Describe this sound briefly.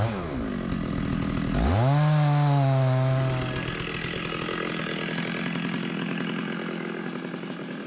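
Stihl chainsaw cutting into the base of an oak trunk.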